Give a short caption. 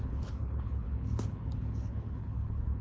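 Car engine idling steadily, a low hum heard inside the cabin, with faint clicks and rustles of a cardboard box being handled.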